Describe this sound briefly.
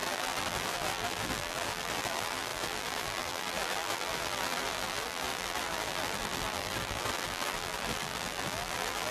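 Steady rush of whitewater rapids on a river slalom course.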